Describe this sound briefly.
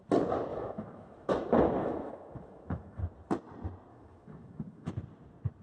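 Tennis balls struck with rackets in an echoing indoor tennis hall: a few ball bounces on the court.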